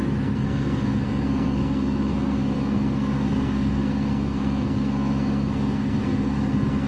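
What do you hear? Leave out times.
A BMW R 1250 GS boxer-twin engine runs steadily at highway speed with wind noise.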